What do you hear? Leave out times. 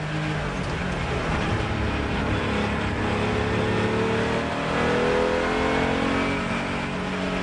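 Race car engine heard from inside the cockpit under hard acceleration. Its pitch climbs with the revs and drops suddenly at each of several upshifts, ending in a long, steady high-rev run.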